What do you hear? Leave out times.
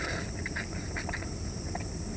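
Person slurping instant cup noodles.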